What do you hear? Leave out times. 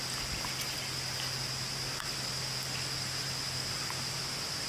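Steady high-pitched insect chorus.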